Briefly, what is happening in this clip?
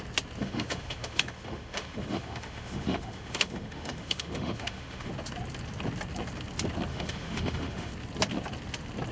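Rain hitting a storm chasers' truck.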